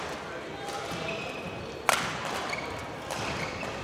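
A badminton racket strikes a shuttlecock once, a sharp crack about two seconds in, with faint squeaks of players' shoes on the court floor and a few lighter ticks near the end, in a large echoing sports hall.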